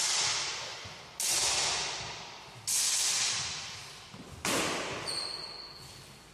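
Steel longsword blades (feders) clashing five times, the first two in quick succession, each strike ringing out and fading over a second or two in a large echoing hall. A thin high ring from a blade hangs on briefly after the last clash.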